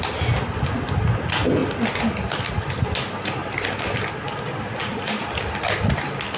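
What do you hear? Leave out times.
Paper courier envelope and plastic wrapping being pulled open and handled: irregular crinkling and crackling with many sharp clicks.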